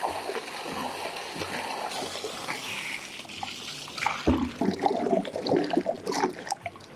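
Water from a garden hose splashing into a metal pot of carrots and spilling onto a stone slab. The splashing grows louder and more uneven about four and a half seconds in.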